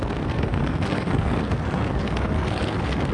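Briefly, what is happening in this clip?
Steady wind rushing over the microphone, with road and engine noise from a vehicle travelling at speed.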